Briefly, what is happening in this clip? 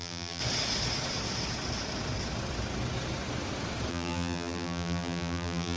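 Pakistan Railways Hitachi diesel locomotive approaching and passing.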